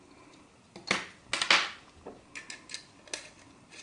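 Small metallic clicks and scrapes of SMA coax connectors being unscrewed and the cables handled. The loudest bursts come a little over a second in and just past halfway, with a few sharp clicks after.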